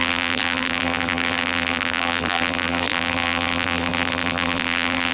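Steady background hum and hiss, with a few light clicks and taps as a metal engine cover plate and hand tools are handled.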